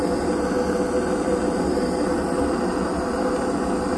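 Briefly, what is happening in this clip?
Handheld butane torch flame hissing steadily as it heats the scored line of a glass bottle, to crack it off by heat shock.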